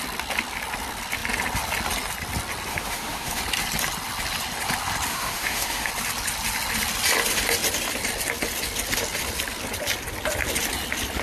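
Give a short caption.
Mountain bike ridden over rough ground, picked up by a handlebar-mounted phone.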